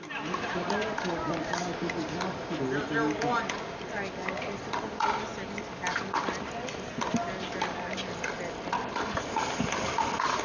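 Pickleball paddles hitting the plastic ball back and forth in a rally: a string of sharp pops from about four and a half seconds in, roughly one every half second to a second, the loudest first. Faint voices murmur underneath.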